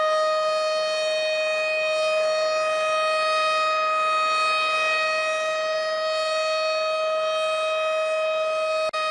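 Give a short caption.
Air-raid siren sounding on one steady high pitch.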